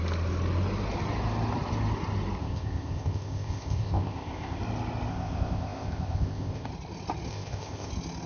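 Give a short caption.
Pickup truck's engine running as the truck drives off along a dirt track, its pitch rising and falling several times.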